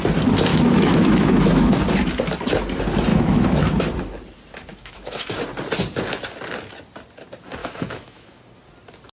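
Scrabbling, rustling and knocking as a cat moves about on a hard floor against a pet bed, busiest in the first half, then only a few faint clicks.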